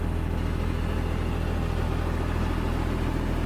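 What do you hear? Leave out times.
Sullair S58 portable diesel air compressor running steadily.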